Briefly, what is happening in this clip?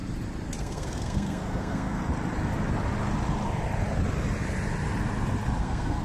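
Road traffic from cars on the adjacent street, over a low rumble of wind on the phone's microphone.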